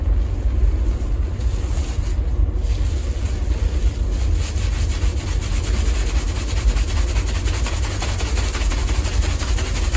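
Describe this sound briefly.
A hairdresser's fingers vigorously scrubbing a heavily lathered scalp and hair: a continuous wet rubbing of shampoo foam over a steady low rumble.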